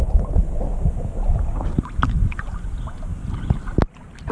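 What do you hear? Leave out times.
Muffled underwater sound from a camera held under river water: irregular low rumbling of moving water and handling, with a few sharp knocks and clicks against the camera.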